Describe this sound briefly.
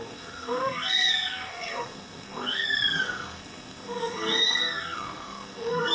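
Very young kittens mewing.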